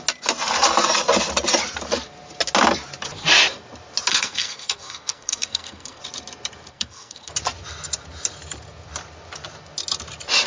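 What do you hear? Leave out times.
Cordless drill driving a machine screw through a 3D-printed plate into aluminium C-beam.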